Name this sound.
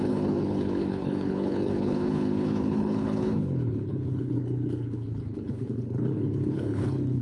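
motorcycle engine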